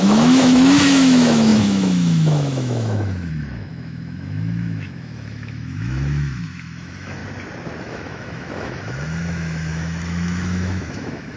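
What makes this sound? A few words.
car exhaust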